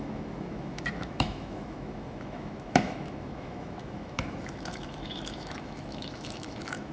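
Metal ladle stirring thick porridge in a pot: faint wet squelching with a few light clinks of the ladle against the pot, the sharpest about three seconds in.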